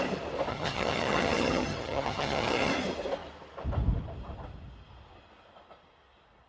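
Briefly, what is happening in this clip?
A passenger train of an electric locomotive and double-deck regional coaches passes at speed.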